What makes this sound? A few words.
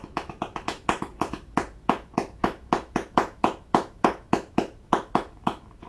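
chemical reaction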